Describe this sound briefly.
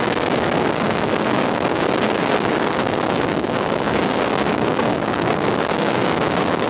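Twin Garrett TPE331 turboprop engines and propellers of a Mitsubishi MU-2 at takeoff power, heard from inside the cabin as a loud, even rush during the takeoff roll.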